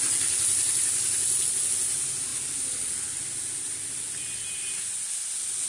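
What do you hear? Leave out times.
Pieces of hilsa fish frying in mustard oil in an aluminium karahi, with a steady sizzle.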